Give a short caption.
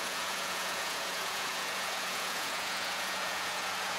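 Kubota ARN460 combine harvester's diesel engine and machinery running steadily under load as it cuts and threshes rice, a loud, even drone.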